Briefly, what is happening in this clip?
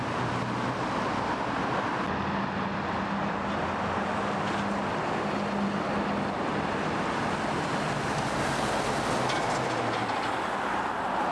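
Steady road traffic passing: cars, vans and lorries driving by with continuous tyre and engine noise.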